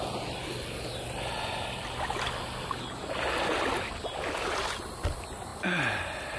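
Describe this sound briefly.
Shallow water trickling and gurgling at the outlet of a drain pipe.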